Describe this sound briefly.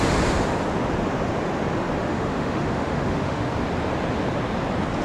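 Atlantic surf breaking and washing around the feet of a wading angler.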